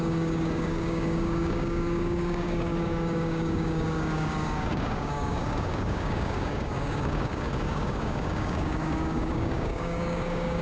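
Racing kart engine heard from the driver's seat, running at a steady high pitch, dropping in pitch about four and a half seconds in as the kart slows for a corner, then climbing again as it accelerates out near the end. A rushing noise of air and track runs under it.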